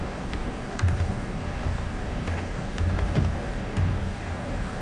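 Typing on a computer keyboard: scattered, irregular keystroke clicks.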